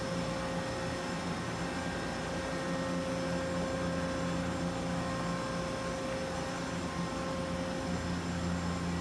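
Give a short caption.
Steady machinery hum with a few constant tones, even and unbroken, with no stroking rhythm or knocks.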